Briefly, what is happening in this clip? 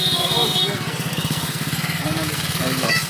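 Street noise: a vehicle engine running steadily close by.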